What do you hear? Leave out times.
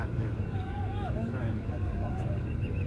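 Car engine and road rumble heard from inside the car's cabin while driving, with voices from the street outside.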